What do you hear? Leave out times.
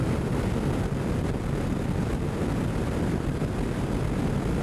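Motorcycle riding at a steady road speed: a constant loud rush of wind over the bike-mounted camera's microphone, with the engine and tyre noise mixed into it.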